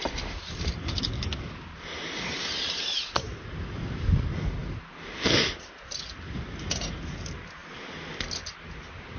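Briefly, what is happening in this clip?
Hands handling tools and rough-sawn beams: irregular scrapes, clicks and rustles.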